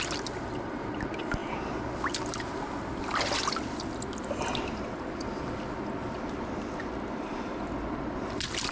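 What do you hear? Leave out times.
Shallow creek water running steadily, with irregular splashes and sloshes as caught steelhead are moved about in the shallows.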